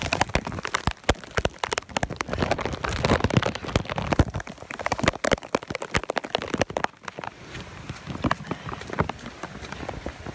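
Heavy rain in a torrential downpour, with a dense, steady patter of sharp, close raindrop hits throughout.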